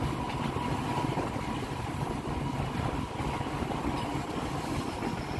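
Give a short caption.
Diesel-hauled passenger train running along the track, heard from a carriage: a steady rumble of wheels on rails.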